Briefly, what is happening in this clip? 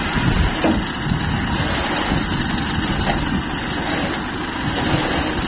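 Mobile crane's diesel engine running steadily while a heavy tank is lowered.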